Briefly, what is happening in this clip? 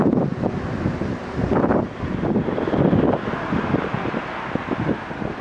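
Outdoor street noise.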